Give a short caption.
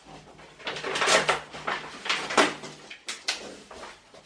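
Cardboard packaging of a flat-packed IKEA Alex drawer unit being pulled open and folded back by hand: a string of irregular scrapes and rustles.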